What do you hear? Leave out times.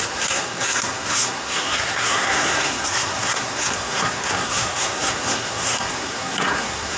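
Paper towel wet with 99% isopropyl alcohol rubbed and scrubbed over a circuit board, a long run of short scratchy strokes, wiping away diluted soldering flux after reflowing the joints.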